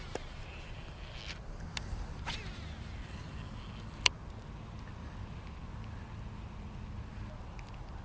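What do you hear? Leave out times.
Baitcasting reel being handled and cranked during a lure retrieve, with a few sharp clicks scattered through.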